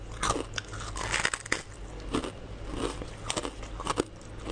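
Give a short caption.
Close-miked biting and chewing of crisp-skinned pork belly.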